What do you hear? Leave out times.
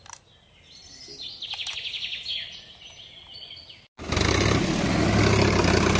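Small birds chirping in repeated high, rapid trilled bursts, with a few light clicks between them.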